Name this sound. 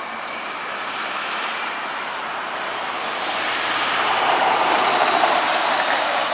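vehicle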